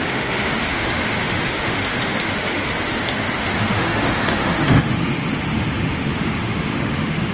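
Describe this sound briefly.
Heavy rain pouring steadily.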